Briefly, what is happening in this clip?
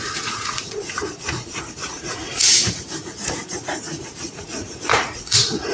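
Hands rubbing and smoothing adhesive contact film over a paper sheet: faint scrapes, crinkles and scattered small clicks.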